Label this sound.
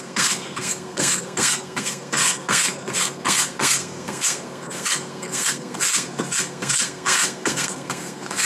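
paintbrush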